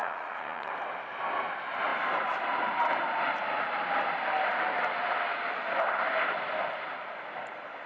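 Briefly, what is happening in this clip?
Blue Angels F/A-18 Hornet jets flying past in formation.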